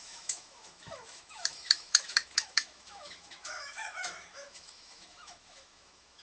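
Caged black francolins giving soft, short call notes that fall in pitch, with a brief chattering cluster about three seconds in. A quick run of about eight sharp clicks, the loudest sounds, comes between one and two and a half seconds in.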